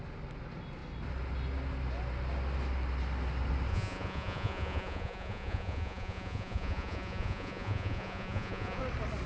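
Heavy loaded cargo truck's diesel engine rumbling as it drives slowly past close by, getting louder a second or two in. There is a short hiss about three and a half seconds in and another near the end.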